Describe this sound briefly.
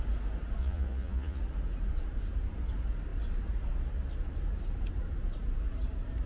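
Outdoor ambience: a steady low rumble under an even background hiss, with scattered faint light ticks throughout.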